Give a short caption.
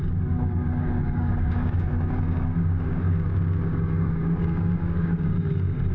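Mini John Cooper Works race car's turbocharged four-cylinder engine running hard through a flat-out racing lap, heard from inside the stripped cabin, its revs rising and falling through the corners and gear changes.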